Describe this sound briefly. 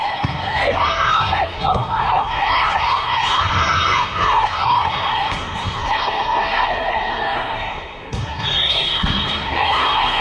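Indoor volleyball rallies in a gymnasium: players' shouts and calls over the smack of ball hits, echoing in the hall.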